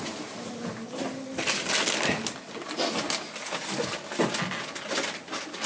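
Chickens making soft, low clucking and cooing sounds, mixed with scattered light clicks and rustles of someone moving about in straw.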